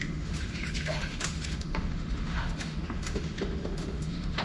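Water being poured from a plastic bottle into a pan of thick gravy while it is stirred, giving scattered wet clicks and drips, with a louder click near the end.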